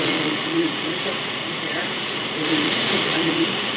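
A woman talking quietly and indistinctly, in two short stretches, over a steady hiss from a faulty recording.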